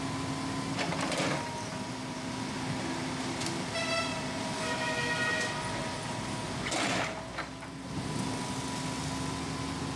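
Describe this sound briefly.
Komatsu PC200 hydraulic excavator's diesel engine running steadily, with five sharp bangs spread through the stretch as the bucket knocks down brickwork and works the rubble.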